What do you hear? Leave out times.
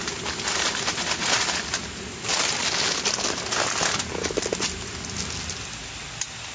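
Lumps of charcoal tipped from a crinkling bag into a small stainless-steel grill box.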